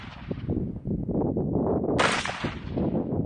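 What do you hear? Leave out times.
Mark 12 AR-style rifle firing 75 grain 224 Valkyrie.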